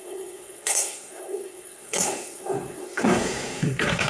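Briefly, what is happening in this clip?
Computer keyboard typing: a few separate key clicks.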